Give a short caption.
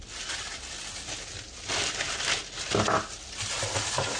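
Frozen purée cubes being pushed out of flexible silicone moulds by hands in plastic gloves: a steady crinkling of the gloves and silicone, with irregular sharp knocks as the frozen pieces drop onto a tray.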